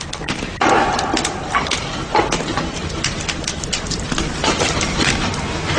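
Irregular sharp clicks and knocks, several a second, over a steady background noise, with a louder knock about half a second in.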